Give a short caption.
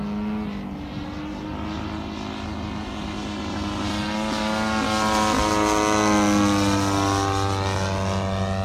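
Single-propeller engine of a radio-controlled Ju 87 Stuka scale model in flight, making a pass.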